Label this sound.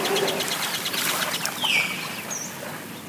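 waves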